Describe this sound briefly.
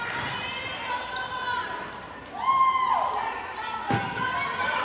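Young players and spectators calling out and chattering in a school gym.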